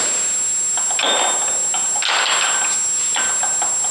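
Metal clinks of lathe change gears being handled and fitted on the gear train: four sharp knocks, the loudest about a second and two seconds in, each with a short metallic ring.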